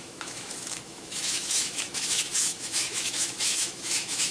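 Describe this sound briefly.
A silicone spatula scraping and folding stiff chocolate cookie dough against the sides of a glass mixing bowl, in faint, irregular strokes.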